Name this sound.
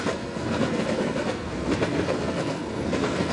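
freight train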